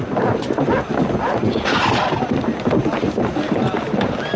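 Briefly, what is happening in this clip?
Horses' hooves clopping on a street among a crowd of people, with voices underneath.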